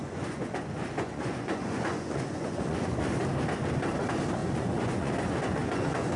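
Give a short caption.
R62A subway train pulling out of an elevated station and running past close by, its wheels clattering over rail joints.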